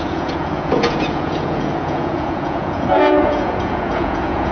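Diesel locomotive horn giving one short blast about three seconds in, several notes sounding together. Underneath is the steady running noise of the approaching train.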